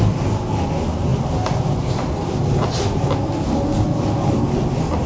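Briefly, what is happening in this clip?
Whiteboard being wiped clean with an eraser, a dry rubbing sound in repeated strokes across the board.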